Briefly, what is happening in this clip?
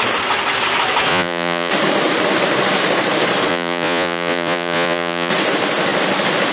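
Automatic concrete block making machine running.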